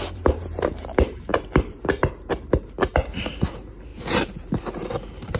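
Packing tape being picked at and peeled off a cardboard box, with sharp irregular crackles and clicks of tape and cardboard and a short rasp of tape pulling free about three and a half seconds in.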